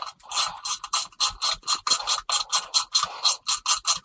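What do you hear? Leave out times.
Socket ratchet with a T10 Torx bit clicking in fast, even runs as it undoes small screws from a car radio's metal case.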